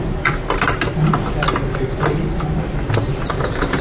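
A rubber stamp and a paper passport booklet being handled against a metal stamp box: a quick string of sharp clicks and taps, thickest in the first two seconds.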